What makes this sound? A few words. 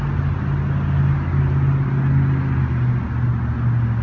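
engine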